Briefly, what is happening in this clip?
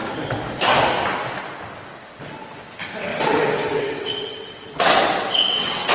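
Badminton doubles play in a sports hall: sharp racket strikes and thuds of feet on the wooden floor, each ringing in the hall's echo, with a couple of brief shoe squeaks and short spoken calls between players.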